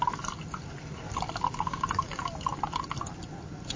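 Water from a squeezed sponge dripping and trickling into a plastic measuring cup, faint. The drops come quickly for about three seconds, then thin out.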